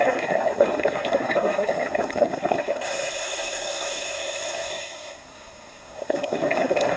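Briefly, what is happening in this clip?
Scuba diver breathing underwater through a regulator: a short hissing inhale through the demand valve.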